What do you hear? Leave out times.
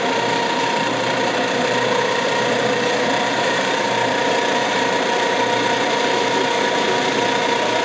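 Penagos UCBE 500 coffee pulper and demucilager running steadily as it strips the pulp and mucilage from coffee cherries: an even mechanical whir from its belts and rotors with a constant whine.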